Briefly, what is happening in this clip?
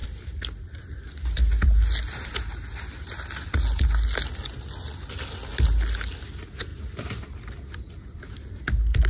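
A knife blade cutting and scraping into the bark of a fallen tree trunk. Scattered cuts and a few dull low thumps come first.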